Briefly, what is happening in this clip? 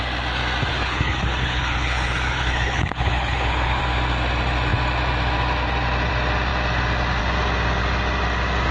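Farm tractor's diesel engine running steadily under load as it pulls a harrow through ploughed soil.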